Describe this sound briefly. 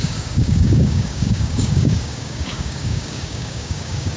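Wind buffeting the phone's microphone outdoors.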